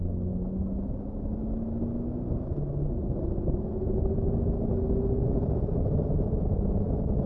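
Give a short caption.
Kia Sportage QL race car's engine heard from inside the cabin, accelerating hard down a straight. Its pitch climbs and it gets steadily louder under rising road and wind noise.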